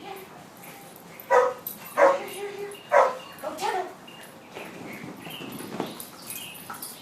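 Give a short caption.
A dog barking in short runs of several quick barks, with pauses between runs.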